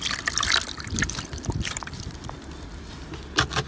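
Water trickling and dripping in a mesh strainer of freshly tumbled wet rocks and snow, with scattered small clicks.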